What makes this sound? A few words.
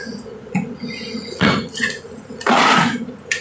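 light switch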